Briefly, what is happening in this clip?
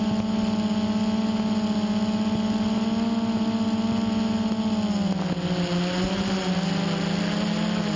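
Multirotor drone's motors and propellers humming steadily, close to the microphone.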